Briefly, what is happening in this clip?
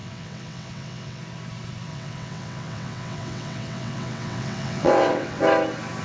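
Loaded coal train led by a CSX GE ES44AC diesel locomotive approaching, its engine drone building.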